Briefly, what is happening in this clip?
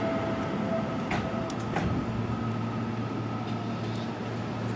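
Seibu 30000-series electric train running past close by and slowing into the station, wheels clattering over the rails.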